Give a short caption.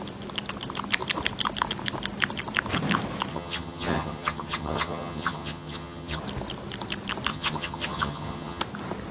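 Close-miked ASMR trigger sounds.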